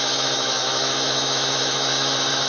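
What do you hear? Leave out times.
Electric motor and all-metal gear train of an American Flyer sawmill accessory by Lionel whirring as it runs.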